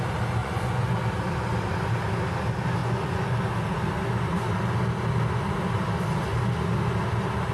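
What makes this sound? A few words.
mechanical drone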